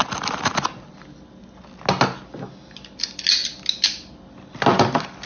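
Cardboard shipping box being handled and cut open with a knife: about four separate scraping and rustling noises, the loudest about three and a half and five seconds in.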